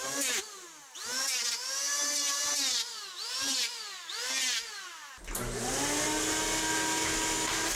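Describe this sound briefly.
Electric hand planer planing wood.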